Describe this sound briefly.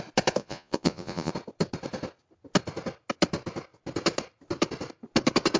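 A claw hammer strikes a steel bar laid over the staples of alligator conveyor-belt lacing, folding them down into the belt.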